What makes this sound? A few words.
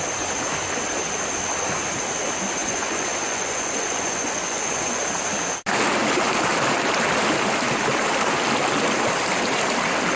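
stream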